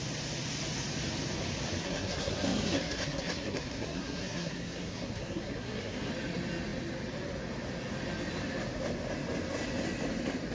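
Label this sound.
freight train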